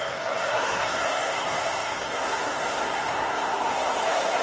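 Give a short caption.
Turbine engine and rotors of a giant-scale model AH-64 Apache helicopter in flight.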